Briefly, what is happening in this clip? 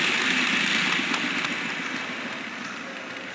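A model train's electric motor and wheels running on the rails, a steady hiss with a low hum.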